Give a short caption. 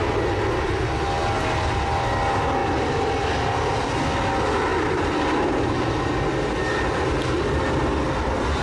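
Boeing 737-800's twin CFM56-7B turbofan engines at takeoff power during the takeoff roll, a loud, steady jet noise.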